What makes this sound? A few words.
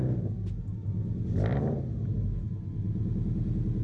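car engine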